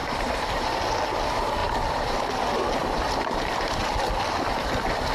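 Mountain bike ridden over a stony dirt trail: a steady rush of tyre and trail noise with scattered clicks and knocks from the bike over stones, and a sharper knock near the end.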